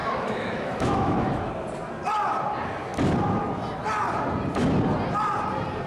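Sharp slaps and thuds of blows landing in a wrestling ring, about one a second, each followed by a loud shout, in a large echoing gym.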